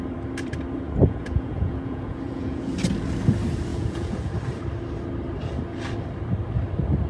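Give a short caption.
Wind buffeting the microphone in irregular low gusts, over a steady low hum.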